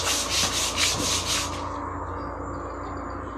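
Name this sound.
sandpaper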